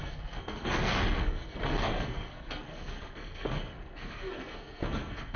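Wrestlers' bodies hitting the ring corner: a loud slam right at the start, then several smaller thuds and knocks against the turnbuckle, ropes and ring.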